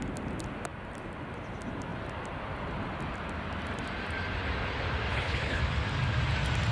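Jet airliner's engines growing steadily louder as the aircraft approaches, with a deepening rumble and a faint whine midway.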